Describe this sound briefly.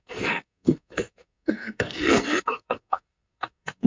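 Two men laughing hard over a video call.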